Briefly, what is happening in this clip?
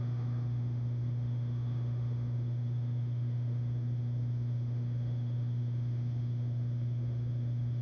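A steady low hum with a constant hiss above it.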